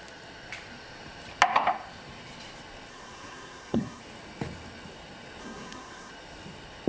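Utensils knocking against a metal soup pot: one loud clunk a little under one and a half seconds in, then a wooden spoon stirring the soup and tapping the pot's side a few times.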